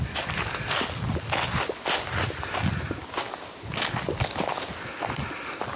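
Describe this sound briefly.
Footsteps crunching and rustling through dry fallen leaves on a woodland slope, an uneven run of crackles and soft thuds.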